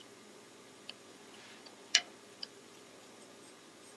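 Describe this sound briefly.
Wooden knitting needles clicking against each other as stitches are knit.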